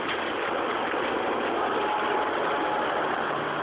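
Steady rain falling on dense forest foliage, an even hiss, with a brief faint high tone about two seconds in and a faint low hum near the end.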